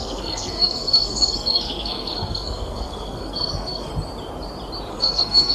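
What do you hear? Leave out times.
Songbirds singing: short phrases of quick, high chirping notes, repeated with pauses between them, over a steady background hiss.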